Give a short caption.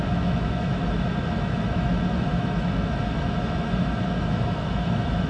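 Monarch 10EE lathe running steadily, a hum with several constant whining tones, while a high-speed steel parting blade is power-fed into the spinning workpiece at one thousandth of an inch per revolution. The lathe runs noisily, which the owner thinks is a bad bearing somewhere inside it.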